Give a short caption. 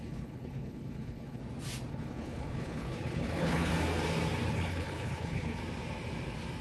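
Engine and road noise heard from inside a moving bus.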